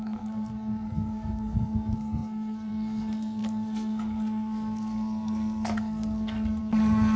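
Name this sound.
electric motor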